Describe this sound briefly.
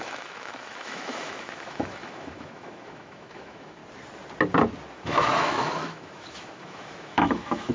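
Heavy rain pattering steadily on a VW camper van, with scattered drop ticks.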